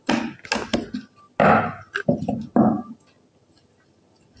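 A series of knocks and thuds as cocoa tart dough and baking tools are handled on a wooden worktop. There are about seven hits within the first three seconds, the loudest about one and a half seconds in.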